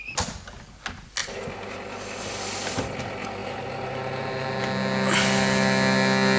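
A couple of sharp clicks about a second apart, then a harmonium starts a held chord that slowly swells louder, with a further note joining part way through.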